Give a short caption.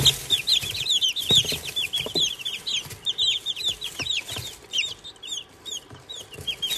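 Brood of young chicks peeping continuously.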